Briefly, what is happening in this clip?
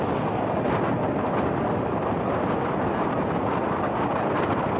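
Steady rush of wind buffeting the microphone of a moving motorbike, with the bike's engine and road noise blended underneath.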